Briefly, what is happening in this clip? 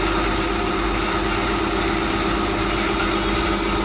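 DC motor fed by a thyristor controller, running steadily at about 1000 rpm with a steady electrical hum while its brake load is eased off.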